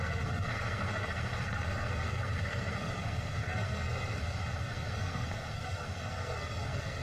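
Steady hiss and hum of an old optical film soundtrack, with no distinct sound events; the painting brush and bucket make no audible sound.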